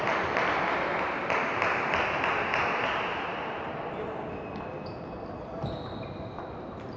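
Table tennis balls clicking irregularly on tables and bats from several matches around a large sports hall, over a steady murmur of voices that fades through the second half.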